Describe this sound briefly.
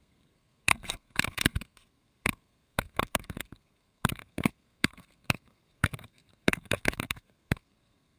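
Gull's beak pecking and nibbling at a GoPro camera housing.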